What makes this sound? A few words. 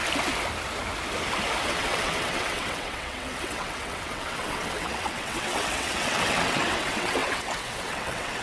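ocean waves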